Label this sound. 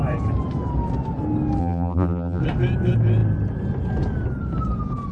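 police siren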